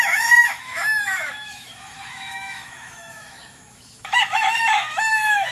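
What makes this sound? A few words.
rooster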